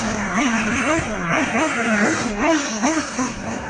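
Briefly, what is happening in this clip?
Kyosho USA-1 Nitro monster truck's small nitro engine buzzing and revving up and down over and over as the throttle is worked.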